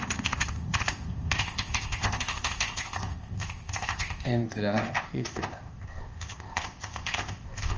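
Typing on a computer keyboard: runs of quick keystrokes with short pauses between them.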